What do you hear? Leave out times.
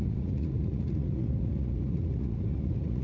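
Steady cabin roar inside a Boeing 777-300ER descending to land: a deep rush of airflow and engine noise, with a faint steady hum running through it.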